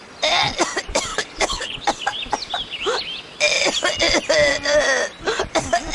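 A boy's voice sobbing and whimpering face-down on the floor in short, gasping, broken bursts. The sobs grow louder and come more often about halfway through.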